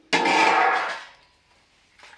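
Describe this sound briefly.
Water splashing.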